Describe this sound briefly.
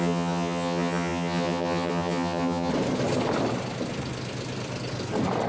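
Small fishing boat's engine running under way with water noise.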